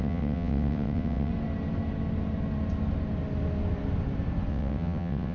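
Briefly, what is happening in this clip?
Scania K270UB bus's five-cylinder diesel and drivetrain heard from inside the passenger saloon: a steady low rumble with a whine that slowly falls in pitch.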